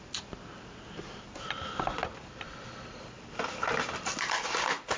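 Handling of a plastic-and-cardboard diecast blister pack: a few light clicks, then over a second of crinkly plastic rustling and clicking near the end.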